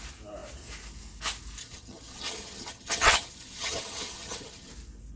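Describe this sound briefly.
Bubble wrap crinkling and being pulled and ripped apart by hand.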